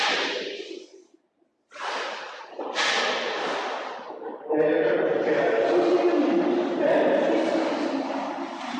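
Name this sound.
voice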